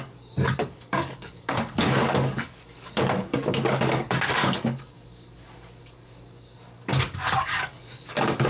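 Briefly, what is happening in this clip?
Irregular clattering and thunks of gear being handled and dropped into a plastic storage tub, in bursts with short pauses between them, ending with the plastic lid being put on.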